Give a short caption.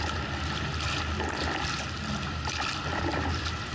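Water rushing and splashing around a kayak hull as the paddler strokes through choppy waves, the paddle blades slapping in and out of the water irregularly, over a steady low rumble.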